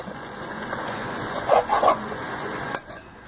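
A metal spoon stirring watery fish curry in a cooking pot, with a few sharp clicks of spoon against pot over a steady low simmer. There are two short squeaky sounds about one and a half seconds in.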